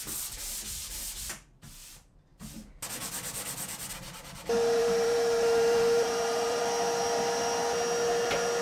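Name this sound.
orbital sander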